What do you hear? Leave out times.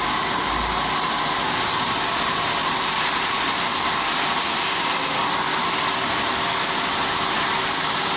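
Yama Seiki BM-850 CNC vertical machining center powered up and running, its table traversing: a steady whir of motors and fans.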